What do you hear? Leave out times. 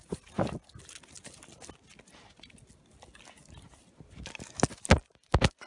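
Young gray wolf at the camera.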